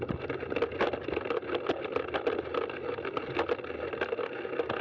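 Mountain bike descending a rough dirt singletrack: tyres rolling over dirt and rocks and the bike rattling, with many sharp knocks and clatters from bumps throughout.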